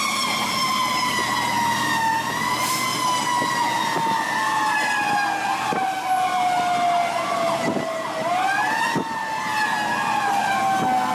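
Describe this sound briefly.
Fire engine siren heard from inside a responding engine's cab.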